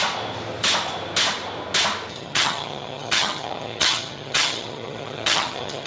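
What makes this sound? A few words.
airsoft pistol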